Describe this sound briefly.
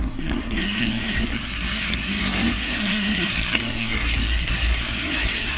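Honda CRX engine under hard acceleration on an autocross course, its revs climbing, dropping back and climbing again, with heavy wind buffeting on an outside-mounted microphone.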